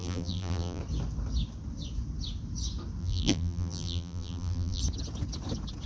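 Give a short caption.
Small birds chirping in the background, a continual run of short descending chirps.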